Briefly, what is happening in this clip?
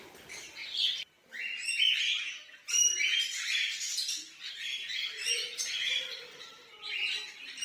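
Small caged finches, a colony of long-tailed finches, chirping and calling.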